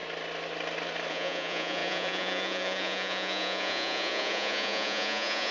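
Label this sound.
tractor engine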